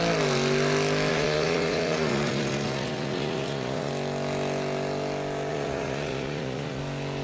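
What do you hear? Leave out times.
Mercedes E-Class sedan's engine held at high revs during a burnout, its rear tyres spinning on the pad.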